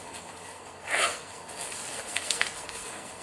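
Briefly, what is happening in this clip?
Cordura nylon fabric of a packable backpack rustling as it is handled and gathered.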